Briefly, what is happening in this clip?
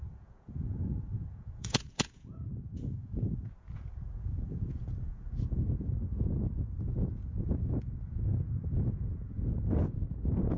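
Footsteps on dirt and a jostling rumble of movement close to a body-worn camera microphone.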